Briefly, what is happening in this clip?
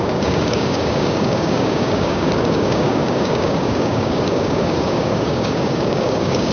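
Wildfire burning through forest trees and brush: a steady rushing roar with scattered crackles and pops.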